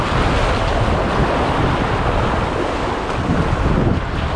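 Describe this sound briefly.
Rough sea surging and breaking against shoreline rocks, with wind blowing across the microphone: a loud, steady rushing noise.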